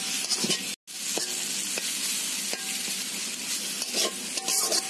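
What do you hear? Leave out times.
Metal spatula stirring and scraping taro leaves and prawns around a metal karahi over a steady frying sizzle, each stroke drawing short metallic ringing tones from the pan.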